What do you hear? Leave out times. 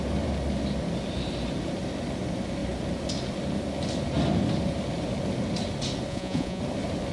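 A steady low rumble of background room noise.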